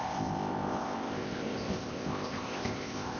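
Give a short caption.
A robot-tended CNC machining cell running, with a steady mechanical hum and several steady whining tones.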